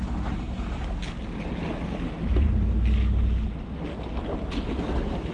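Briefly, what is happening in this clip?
Ford F-250's 6.7-litre Power Stroke V8 diesel running at low speed as the truck crawls through mud.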